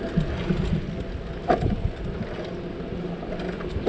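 Steady rumble of bicycles rolling over pavement, with two short sharp knocks, about two seconds in and near the end.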